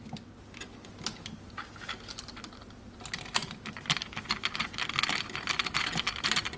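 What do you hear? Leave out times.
Small metal clicks and scrapes of a screwdriver tightening the terminal screws of a wall outlet, with the wires and outlet being handled.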